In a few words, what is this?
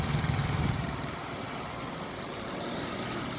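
tractor engine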